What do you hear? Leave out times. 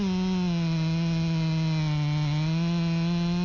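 Pressure washer running, its motor note dipping and rising again and again.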